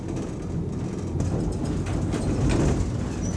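Funicular cliff railway car running on its track: a steady low rumble with a few light clicks.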